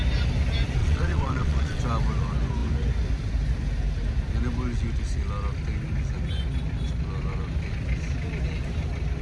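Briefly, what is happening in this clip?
Steady low rumble of a vehicle's engine and road noise heard from inside the cab while driving, with indistinct voices over it.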